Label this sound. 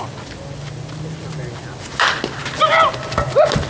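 softball bat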